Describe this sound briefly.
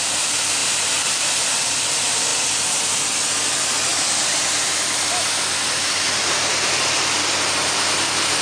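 Steady rushing of fast river rapids, with the low hum of a running engine underneath.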